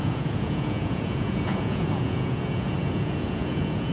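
Steady, loud mechanical noise of a running CYTEK CX-8 CNC panel saw and the woodworking machinery around it.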